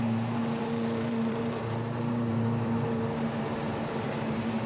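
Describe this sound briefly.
A Cyclone Rake leaf vacuum's engine and impeller running at steady speed, towed by a Kubota ZG222 zero-turn mower with its own engine running: a continuous engine drone with a rushing hiss of air and leaves above it.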